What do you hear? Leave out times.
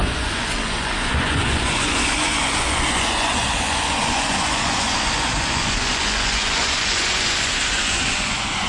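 A vehicle passing on the wet road.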